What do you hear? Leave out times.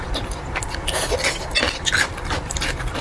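A person eating thick noodles in spicy sauce: repeated slurps with wet chewing and smacking between them.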